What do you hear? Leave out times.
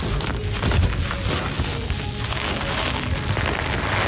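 Oxygen bubble mask foam squeezed and worked between the fingers close to the microphone: a steady fine crackling of popping bubbles.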